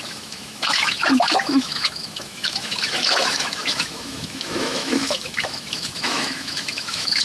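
Hands sloshing and splashing in a shallow pool of muddy water, with irregular small splashes and trickles as they grope for fish.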